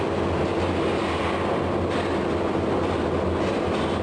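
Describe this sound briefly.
Steady loud drone of forge-shop machinery, a continuous roar with a low steady hum under it, with no hammer blows.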